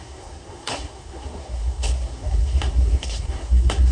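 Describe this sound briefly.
Metal spatula clinking and scraping against a wok while stirring pork rinds frying in hot oil.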